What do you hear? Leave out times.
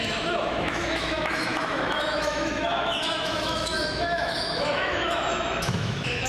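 Live basketball game sound in a gym: a basketball dribbling on the hardwood floor amid indistinct calls and chatter from players, coaches and spectators, echoing in the large hall.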